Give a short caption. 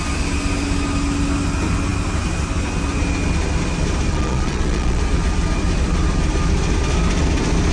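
Class 73 electro-diesel locomotive's diesel engine running steadily under power, heard from inside the cab.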